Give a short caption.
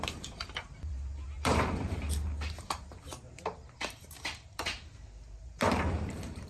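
A freshly restored heavy steel cleaver chopping into a thin wooden slat on a wooden bench.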